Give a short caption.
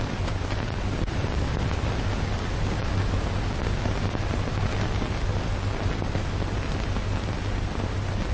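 Steady hiss with a low hum and scattered sharp clicks and pops: the surface noise of an old black-and-white film transfer that carries no recorded sound.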